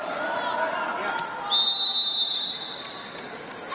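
Referee's whistle blown in one long, shrill blast of about a second and a half, starting about two seconds in, with shouting voices before it.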